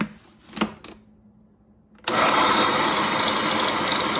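A few knocks, then just over two seconds in an electric food processor's motor starts abruptly and runs steadily, blending thick brownie batter of black beans and oats.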